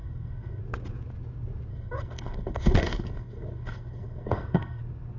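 Kittens bumping and pawing at the camera and its microphone: one loud thump about three seconds in, two smaller knocks a second and a half later, and light scattered taps, over a steady low hum.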